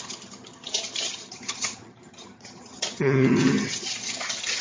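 Plastic packaging crinkling and rustling in the hands as a flexible phone case is worked out of its wrapping, in short irregular crackles. A brief hummed voice sound comes a little past three seconds in.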